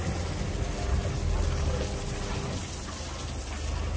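Water running and splashing into a top-loading washing machine's tub as it fills: a steady hiss over a low hum.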